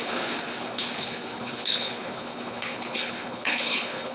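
A few faint, short clicks and light metallic clinks as small parts and a flashlight are handled, spread over the few seconds with two close together near the end.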